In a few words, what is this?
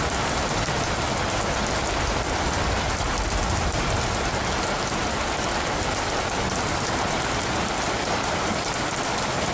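rain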